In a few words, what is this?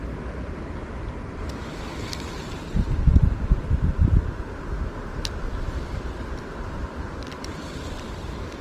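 wind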